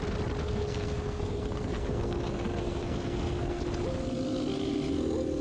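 Dirt bike engine running at a steady cruise under heavy low rumble; its note drops about two seconds in and rises again about four seconds in.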